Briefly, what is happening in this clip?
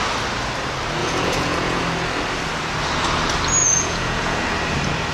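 Steady city street traffic: car engines running and vehicles passing.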